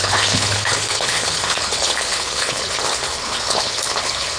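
Chopped beef steak sizzling as it is tipped into hot oil in a clay cazuela, with scattered sharp pops and crackles, one louder about half a second in.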